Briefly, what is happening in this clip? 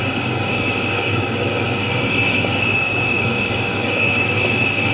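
Stainless-steel colloid mill running steadily while grinding tiger nuts into milk, with the slurry pouring from its return pipe back into the hopper. The sound is a constant high whine over a low hum.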